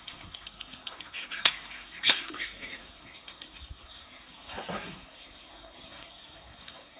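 A domestic pigeon taking flight, its wings flapping in quick beats, with two sharp clicks about one and a half seconds in.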